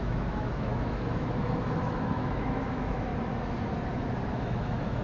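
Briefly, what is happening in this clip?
Busy city street: a steady rumble of road traffic and vehicles, with people's voices mixed in.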